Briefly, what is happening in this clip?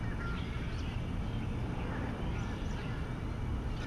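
Wild birds chirping and calling in many short notes over a steady low hum.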